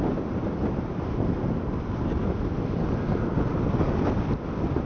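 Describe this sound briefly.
Motorcycle engine running at road speed under steady wind and road noise on a helmet-mounted camera.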